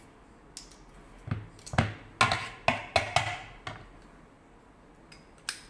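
Kitchen handling sounds: a quick run of sharp taps and clicks about one and a half seconds in, lasting around two seconds, and two more near the end, as garlic cloves and utensils are handled on the counter.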